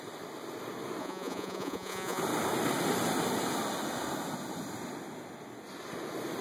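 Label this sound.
ocean waves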